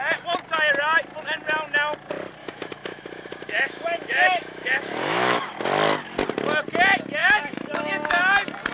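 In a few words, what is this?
motorcycle engine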